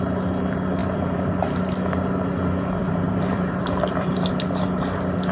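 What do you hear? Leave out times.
Soft kitchen handling sounds as ingredients go into a clay pot.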